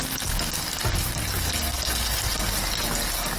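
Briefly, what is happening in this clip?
Fish patties sizzling in hot fat in a frying pan, with scrapes and taps of a wooden spatula and metal spoon against the pan as they are turned.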